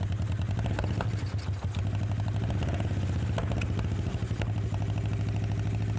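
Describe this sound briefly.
Suzuki GS400X air-cooled parallel-twin motorcycle engine idling steadily. The intake gaskets and O-ring are new, but the owner thinks it still needs something and suspects the old intake clamps are bad.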